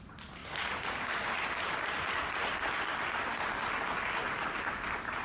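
Audience applauding. It swells up about a second in and fades out near the end.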